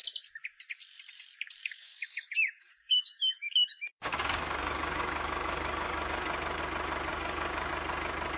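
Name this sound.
birds, engine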